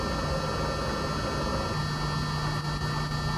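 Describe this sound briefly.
Steady low electrical hum over a faint even hiss: room tone, with no speech.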